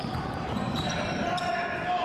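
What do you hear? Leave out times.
Live sound of a basketball game in a large gym: a basketball bouncing on the hardwood court under indistinct voices of players and spectators, echoing in the hall.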